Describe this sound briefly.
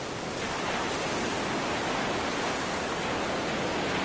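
Ocean surf breaking on a sandy beach.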